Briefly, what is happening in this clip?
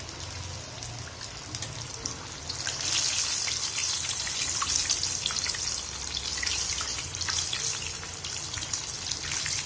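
Samosas deep-frying in hot oil: a steady sizzle full of small crackles.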